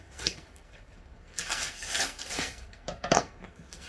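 Wrapping paper and tape on a gift box being cut and torn open: a few sharp clicks, then about a second of paper rustling and tearing, and another click late on.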